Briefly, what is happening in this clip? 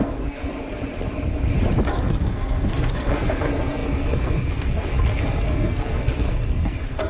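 Wind buffeting the microphone while riding a mountain bike along a dirt trail, with frequent clicks and rattles from the bike jolting over bumps.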